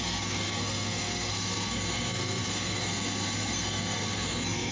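Permanent-makeup dermograph running with a steady, faint electric buzz as its single-point needle traces the lip outline.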